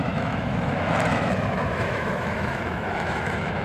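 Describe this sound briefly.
F-35B's F135 jet engine and shaft-driven lift fan running as the jet comes in and hovers.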